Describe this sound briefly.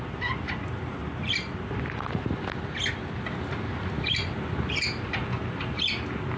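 Caged budgerigars (parakeets) chirping.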